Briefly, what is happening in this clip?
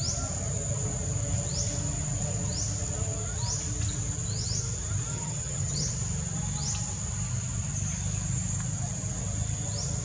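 Forest insects droning in a steady high-pitched tone, with frequent short chirps that slide down in pitch, over a low rumble.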